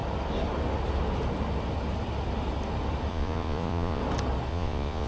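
Steady low rumble of motor vehicles, with one faint click about four seconds in.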